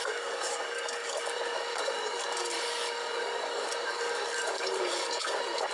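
Light ticks and scratches of a pencil writing on a textbook page and fingers on paper, over a steady faint hum, with a sharper tick about five and a half seconds in.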